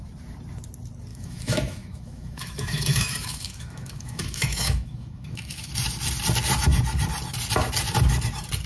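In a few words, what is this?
frying and chopping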